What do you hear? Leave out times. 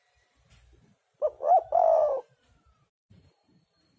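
Spotted dove cooing.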